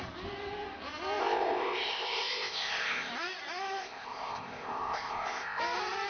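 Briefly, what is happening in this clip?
Several nitro RC on-road cars' small glow-plug engines running hard round the track, their pitches rising and falling as they accelerate and brake.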